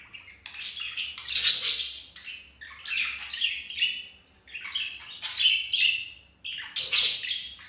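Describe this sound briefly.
Budgerigars chattering: a near-continuous stream of short chirps and squawks.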